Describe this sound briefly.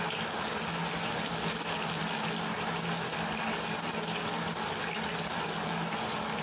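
Tap water running steadily and splashing onto a rubber suction-cup bath mat, with a steady low hum under the hiss of the water.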